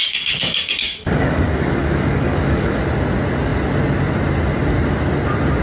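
Metal kitchen tongs snapped open and shut repeatedly, about eight sharp clicks in just over a second. Then a steady, even rushing noise takes over and lasts to the end.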